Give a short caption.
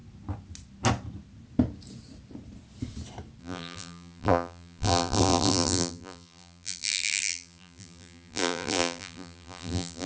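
Hard plastic tool case and cardboard box being handled: a series of knocks and sharp clicks, including the case's plastic latches snapping open.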